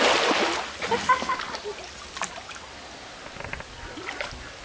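A short, loud splash as a cast net lands on the water at the start, fading over about a second, followed by faint rustles and clicks.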